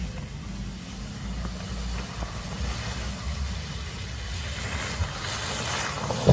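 Car driving on snow, a steady hiss of engine and tyre noise under a low rumble. The noise swells in the last few seconds, with a sharp knock about six and a half seconds in.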